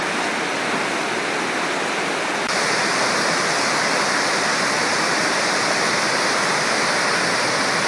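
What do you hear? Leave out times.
Shallow river water rushing over flat rock ledges and small cascades.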